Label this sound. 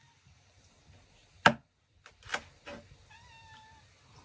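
cat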